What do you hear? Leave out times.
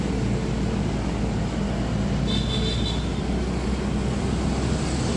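Steady motorcycle engine and wind rumble while riding through city traffic, with other motorbikes and cars passing close by.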